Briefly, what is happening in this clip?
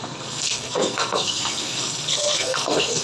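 Two metal spoons folding creamy buko salad in a large bowl: wet squelching of the cream-coated coconut and fruit, with scattered clicks and scrapes of the spoons against the bowl.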